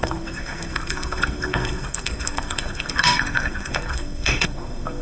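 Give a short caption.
Wooden spoon stirring a creamy mayonnaise-and-ketchup sauce in a glass bowl, with irregular clicks and taps of the spoon against the glass.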